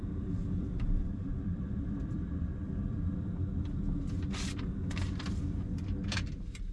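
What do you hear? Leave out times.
Steady low drone inside a John Deere 9500 combine's cab with the ignition key switched on.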